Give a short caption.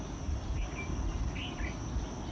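Outdoor ambience: a steady high insect drone with many short bird chirps scattered throughout.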